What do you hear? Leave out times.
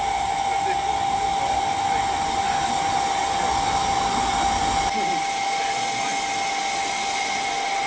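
Small George England narrow-gauge steam locomotives hissing steam.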